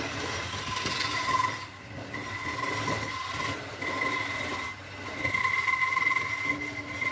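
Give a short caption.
Wood lathe spinning a hardwood spindle while a flat steel scraper cuts into it, with a steady low motor hum under the cutting noise.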